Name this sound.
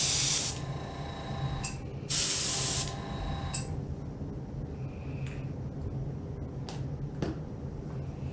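airbrush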